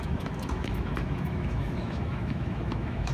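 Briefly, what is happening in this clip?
Tennis balls struck with rackets and bouncing on a hard court.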